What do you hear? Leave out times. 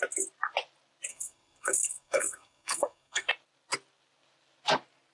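Dry short-grain rice poured from a stainless steel bowl into a paella pan.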